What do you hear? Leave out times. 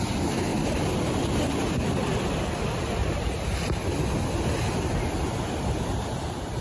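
Small waves breaking and washing up the beach, with wind on the microphone.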